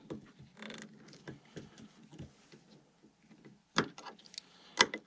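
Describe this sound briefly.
Intermittent small metallic clicks, clinks and scrapes from a hand tool working the propeller nut tight on a model airplane's motor shaft, with the wooden propeller being handled.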